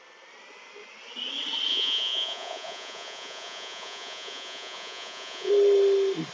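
Hamilton Beach hand mixer's motor running with its two beaters spinning, a steady whine that steps up in pitch and gets louder about one and a half seconds in. Near the end a much louder buzz lasts under a second as a hand is held against the spinning beaters.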